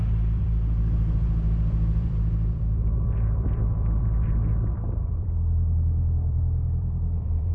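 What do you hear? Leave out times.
Narrowboat's diesel engine running steadily as the boat cruises along the canal.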